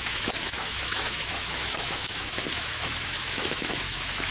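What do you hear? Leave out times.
Steady rain falling into puddles: an even hiss of rain with separate drops landing sharply here and there.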